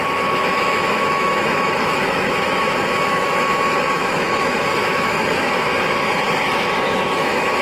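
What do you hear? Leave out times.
Oxy-fuel torch flame burning steadily with an even rushing hiss, heating cement silver powder in a melting dish.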